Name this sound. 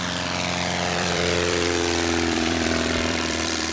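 light aircraft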